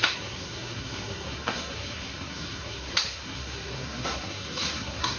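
Metal ladle scraping and clinking against a frying pan as food is stirred, about six strokes at uneven intervals over a steady low rumble.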